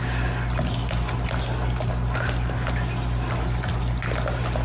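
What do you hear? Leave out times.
Wire whisk stirring thick cold process soap batter in a plastic bowl, working the partly set batter loose: soft wet stirring with scattered light ticks of the wires against the bowl, over a steady low hum.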